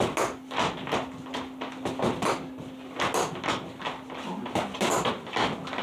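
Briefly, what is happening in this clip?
Boxing-gloved punches landing on a freestanding heavy bag filled with sand and water.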